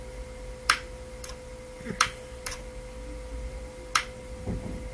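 Five sharp, unevenly spaced clicks over about three seconds, from toggle switches on an RC transmitter being flipped and a computer mouse being clicked. A faint steady hum lies under them.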